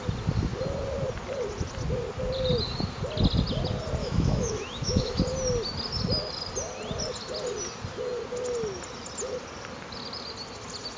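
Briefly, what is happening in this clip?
Honeybees buzzing at a hive entrance as foragers fly in and out.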